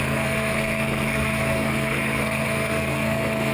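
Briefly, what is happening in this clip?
V8 engine of a tunnel-hull jet boat running steadily under way, over a steady rushing hiss.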